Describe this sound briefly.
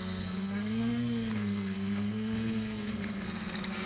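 Multicopter's electric motors and propellers whirring in flight, a steady drone of several tones that drift slightly up and down as the throttle is adjusted.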